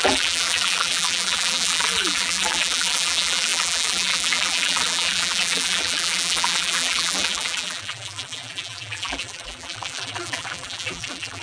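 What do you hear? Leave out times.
Whole fish frying in hot oil in a metal wok over a wood fire.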